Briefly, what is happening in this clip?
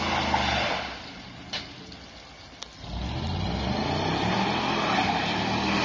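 Engine of a 1990s two-door Chevy Tahoe revving hard in two long pulls as it spins in circles on wet pavement. Its pitch climbs and falls within each pull, with a short lull between them.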